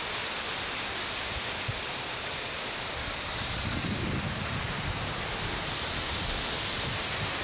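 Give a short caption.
Cautley Spout waterfall: water falling down a rocky gully, a steady rushing hiss of water.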